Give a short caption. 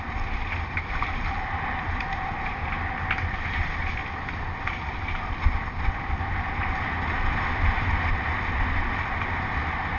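Mountain bike riding fast down a dirt woodland trail: steady wind rush on the camera microphone, with tyres rolling on dirt and the bike rattling and knocking over bumps.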